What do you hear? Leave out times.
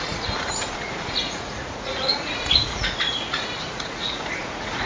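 Small birds chirping in many short, scattered calls, with a few light clicks.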